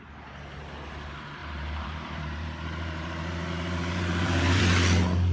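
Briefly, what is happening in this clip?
A big truck approaching and passing close by.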